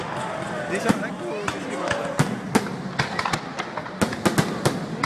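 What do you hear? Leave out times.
Fireworks going off in quick succession: a steady run of sharp bangs and crackles that keeps going throughout, with people's voices close by between the reports.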